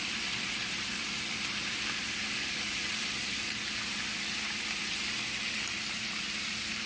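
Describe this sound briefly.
Whiting fillets deep-frying in a pot of hot oil, the oil sizzling with a steady, even hiss.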